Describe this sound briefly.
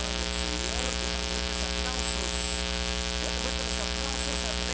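Steady electrical mains hum with a buzz, holding at one pitch with many overtones and never changing.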